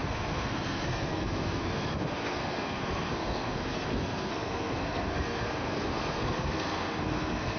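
Steady wind noise buffeting the microphone: an even rushing hiss with low, fluttering rumble.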